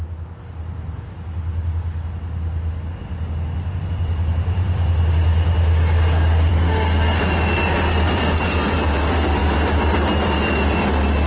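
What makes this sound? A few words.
freight train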